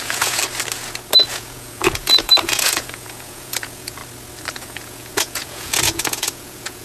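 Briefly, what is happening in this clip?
Handheld heat press set down with a knock onto a hoodie and its transfer sheet.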